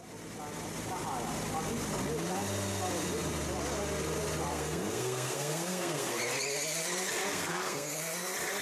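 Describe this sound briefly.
Hill-climb race car engines at full throttle, revs climbing and falling again and again through gear changes.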